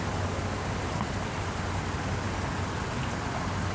Headwaters of the River Des Peres, St. Louis, Missouri, USA - River Des Peres Headwaters
Headwaters of the River Des Peres
Missouri, United States